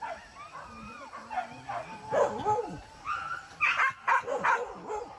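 Hunting dogs barking and yelping in a ragged series of short calls, some with a whining bend in pitch, chasing a wild boar. The barks come thickest and loudest about four seconds in.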